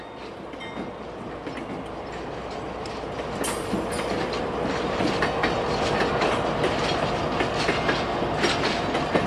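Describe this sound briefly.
Diesel locomotive air horn blowing for a grade crossing.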